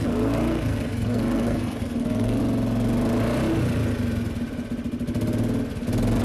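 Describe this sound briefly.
KTM RC 200's single-cylinder engine revved loudly while the bike stands still, its pitch rising and falling with several blips of the throttle.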